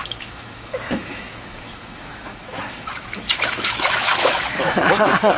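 A baby's hands and feet paddling and splashing in the shallow water of a plastic kiddie pool: light trickling splashes, quieter through the first half and livelier from about three and a half seconds in.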